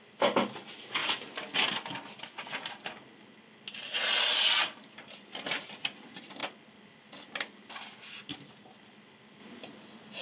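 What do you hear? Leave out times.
Kitchen knife blade drawn along a ceramic honing rod.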